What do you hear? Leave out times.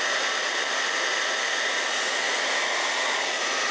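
Vidal Sassoon hand-held hair dryer running steadily, blowing hot air at a tablet screen to soften the adhesive under the broken glass.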